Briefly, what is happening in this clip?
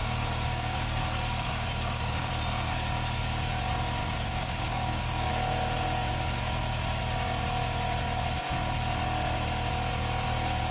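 Metal lathe running steadily under automatic power feed, its tool taking a cleanup cut along the welded receiver of a Page-Lewis Model D .22 rifle. The sound is a continuous, even whirring hum, with the footage sped up fourfold.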